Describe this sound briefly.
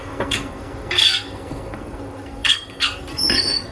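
Hand-cranked wheel and cable winch of a manual railway level-crossing gate squeaking as it is turned to move the barrier.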